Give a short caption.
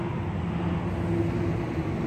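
Pickup truck towing a large gooseneck trailer, its engine running steadily as it drives slowly off, with road noise throughout.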